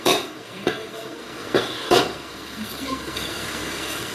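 Butcher's cleaver chopping raw chicken on a wooden log block: four sharp chops at irregular intervals in the first two seconds or so, then a couple of lighter knocks.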